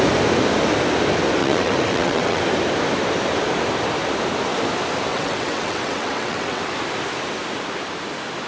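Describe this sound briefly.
Sea surf breaking on the rocks below the cliffs.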